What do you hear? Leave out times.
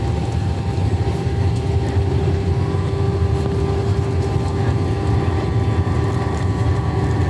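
Cabin noise inside an Airbus A319 airliner on approach.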